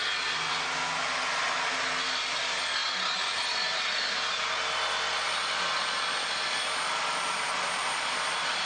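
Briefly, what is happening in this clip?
A corded power tool running continuously, a loud steady motor noise with a thin high whine running through it.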